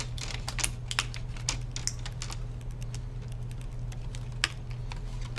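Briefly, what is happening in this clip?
Plastic lid bezel of an HP 15 laptop being pried off the screen by hand: a run of small plastic clicks and snaps as it comes away from the lid.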